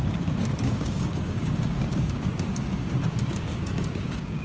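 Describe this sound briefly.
Miniature steam locomotive (LMS Royal Scot No. 6100 in miniature) hauling a train of passenger carriages past: a steady rumble of wheels on the track with irregular clicks over rail joints and points.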